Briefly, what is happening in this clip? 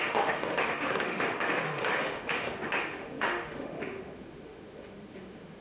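Audience applauding.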